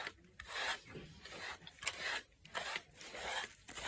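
A green pin slicker brush raking through a dog's thick coat: repeated scratchy brush strokes, about two a second, while the dog is groomed for shedding hair. A sharp click about halfway through.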